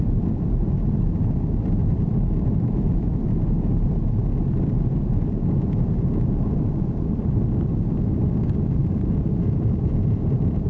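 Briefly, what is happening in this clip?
Cabin noise of an Airbus A330-200 on takeoff, heard from a window seat behind the wing: the steady, loud, low rumble of the jet engines at takeoff thrust through the takeoff roll, liftoff and initial climb.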